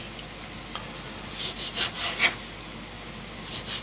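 Chef's knife slicing through raw chicken breast in drawn strokes: short rasping cuts, a cluster about two seconds in and another near the end.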